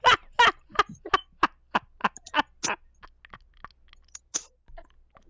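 Hard, rapid laughter in short bursts about four a second, growing fainter and dying away about three seconds in, with a few faint breathy sounds after.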